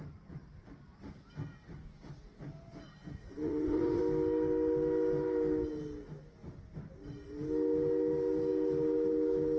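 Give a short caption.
Steam locomotive C.P.R. 2023's chime whistle sounding four blasts, long, long, short, long: the grade-crossing signal, over the steady rumble of the engine.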